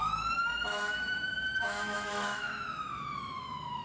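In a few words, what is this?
fire engine siren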